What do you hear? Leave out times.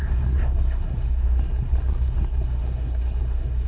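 Lada Niva engine idling with a steady low rumble.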